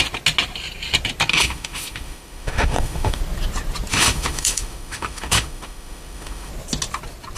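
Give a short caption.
Irregular small clicks, taps and scrapes of plastic and circuit board being handled as a laptop motherboard is fitted into the notebook's plastic base.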